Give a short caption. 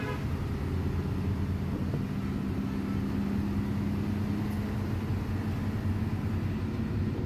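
Diesel engine of a Hino AK bus running under way, heard from the driver's cab.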